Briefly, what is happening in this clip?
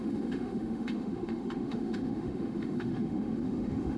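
Egg cooking on a large iron street-food griddle over a steady low rumbling noise.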